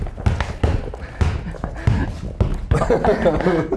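Basketball being dribbled on a hard studio floor, a run of unevenly spaced thuds as the ball is bounced and handled.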